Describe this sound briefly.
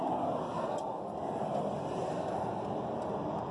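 Steady rushing motor-vehicle noise that swells and fades several times.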